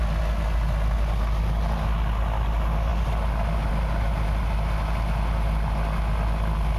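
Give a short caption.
Twin-engine Cessna 402's turbocharged piston engines and propellers droning steadily at low taxi power, heard inside the cabin, with the pitch drifting slowly up and down at times.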